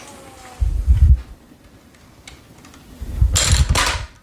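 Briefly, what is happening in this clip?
Hands working at a tennis racket stringing machine.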